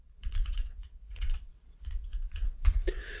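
Computer keyboard being typed on: scattered keystrokes in small clusters, with soft low thuds beneath them, as a short file name is entered.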